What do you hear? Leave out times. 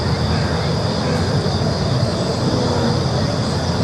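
A steady chorus of trilling insects.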